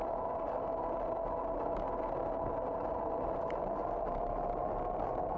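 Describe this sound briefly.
Steady rumble and hiss of wind and road noise on a camera riding on a moving bicycle, with a steady whine that drifts slightly in pitch.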